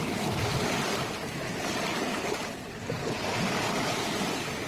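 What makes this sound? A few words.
waves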